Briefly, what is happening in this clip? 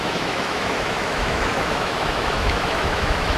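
Small mountain stream splashing over a low step of rocks in its bed.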